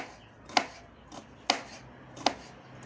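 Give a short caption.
Kitchen knife chopping bitter melon on a wooden cutting board.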